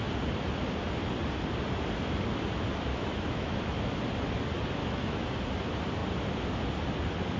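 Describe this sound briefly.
Wide, low waterfall cascading over several rock ledges: a steady, even rush of falling water.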